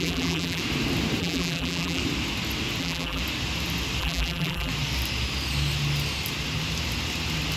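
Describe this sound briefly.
Heavy rain falling in a steady hiss.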